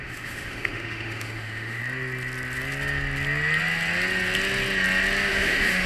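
Polaris 550 LXT snowmobile's fan-cooled two-stroke twin running under way, its revs rising about two seconds in and then holding higher, with a steady high whine over the engine.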